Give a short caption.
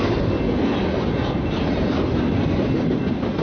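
BNSF freight train rolling past at steady speed, the cars' wheels clacking irregularly over the rail joints amid a continuous low rumble.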